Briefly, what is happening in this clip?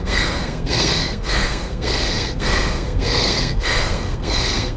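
Powerful, rhythmic breathing.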